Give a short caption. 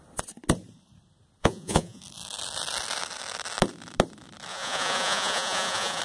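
Aerial fireworks shells going off.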